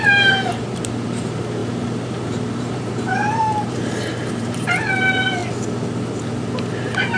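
A domestic cat meowing four times, each call about half a second long and arching up then down in pitch: the cat is complaining.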